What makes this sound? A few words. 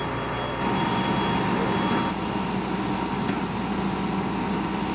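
fire engine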